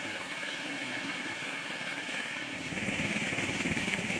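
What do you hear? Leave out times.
A motor engine running steadily, as a low even drone.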